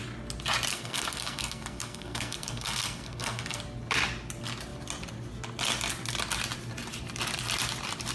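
Crinkling of a foil My Little Pony blind bag as it is handled and cut open with scissors, in irregular rustles and clicks, with one sharper snip-like click about halfway through.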